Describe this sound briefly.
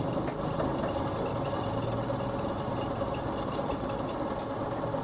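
Metal lathe running with a motorcycle wheel hub spinning in its chuck while a cutting tool bores the hub's welded aluminium bearing seat, trueing the oversized, loose bearing bore. A steady machine drone.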